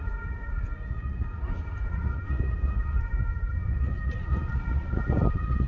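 Wind buffeting the microphone in a low, uneven rumble. Behind it is a faint steady high whine of several held tones.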